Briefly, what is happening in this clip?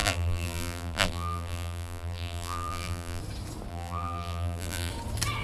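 Hand tools, a hoe and a spade, striking and digging into dry, hard, clumpy garden soil.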